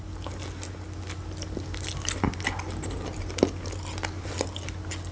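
Close-miked chewing of food, with small wet mouth clicks and crackles scattered throughout and a sharp click right at the start, over a faint steady hum.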